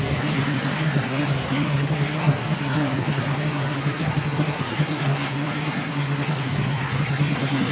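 River cruise boat's engine running steadily, a low drone, under a constant rush of water and wind. It is heard from the boat's stern.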